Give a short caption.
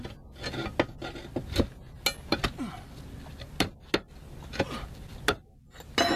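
A hand tool working on metal vent flashing among concrete roof tiles.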